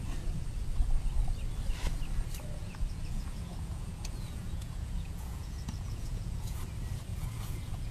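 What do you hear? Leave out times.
Asian elephants feeding at a pile of fruit, with faint crunches and rustles under a steady low rumble.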